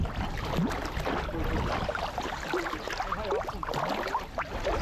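Water sloshing and splashing as people wade and move through a lagoon channel, with scattered short wavering sounds mixed in.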